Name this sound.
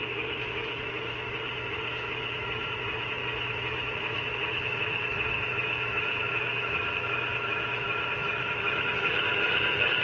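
model locomotive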